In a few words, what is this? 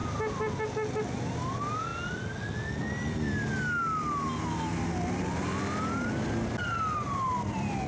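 siren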